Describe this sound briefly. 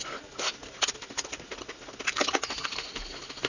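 Close-miked eating of mutton curry with rice: wet chewing, lip smacks and sticky clicks coming in quick, irregular runs over a faint steady hum.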